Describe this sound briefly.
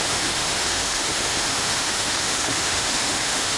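Steady rain falling in an even, dense hiss, with a few sharper, louder drop hits now and then.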